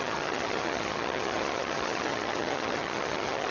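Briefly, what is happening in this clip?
River water running, a steady even rush.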